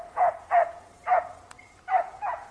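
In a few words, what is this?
dog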